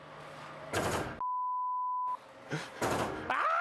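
Censor bleep: a steady 1 kHz beep lasting about a second, with all other sound cut out beneath it. Loud, noisy outbursts come just before and after it, the second ending in a short voice sound that rises and falls.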